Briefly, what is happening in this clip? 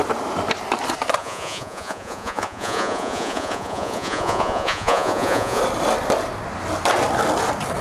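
Skateboard wheels rolling over a concrete sidewalk: a steady rough rolling noise with a few sharp clicks.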